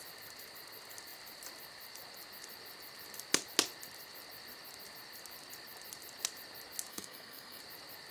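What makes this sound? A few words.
whine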